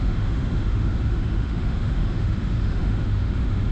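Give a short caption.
Steady low rumble of a Boeing 737-800's CFM56 engines and rushing air, heard inside the cabin on approach.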